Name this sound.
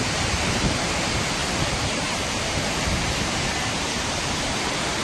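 waterfall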